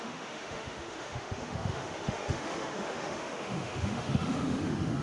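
Sea waves washing and breaking over a shallow reef edge, with wind buffeting the microphone in irregular low gusts.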